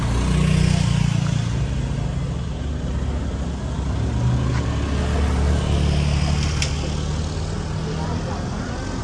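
A nearby motor vehicle's engine running at low revs, a steady low engine sound with a small change in pitch about half a second in.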